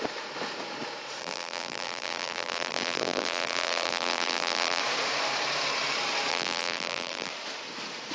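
Scania P340 truck's diesel engine idling up close, a steady noise that grows louder in the middle as the cab front is passed.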